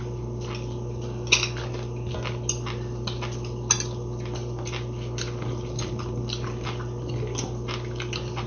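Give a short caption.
Scattered light clinks of cutlery against ceramic plates during a meal, a dozen or so sharp isolated clicks, over a steady low hum.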